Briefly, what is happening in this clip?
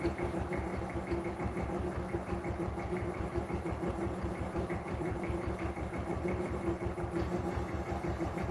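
An engine idling steadily, with an even, rapid beat that does not change.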